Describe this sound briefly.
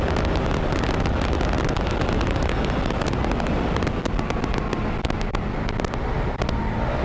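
Kymco KRV 180 TCS scooter's single-cylinder engine running under way.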